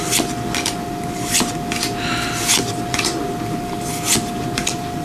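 Pokémon trading cards being slid one by one through the hand, a short soft swish or snap as each card is moved to the front of the stack, about once or twice a second.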